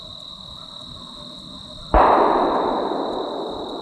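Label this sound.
gunshot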